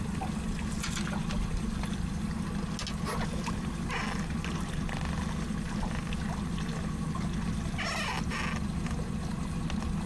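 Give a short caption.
Water lapping against a small boat's hull over a steady low rumble, with a few scattered clicks and knocks.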